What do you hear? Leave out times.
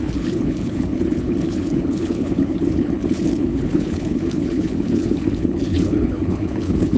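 Meat cooking in a pan with a steady sizzle, while a utensil scrapes and stirs it.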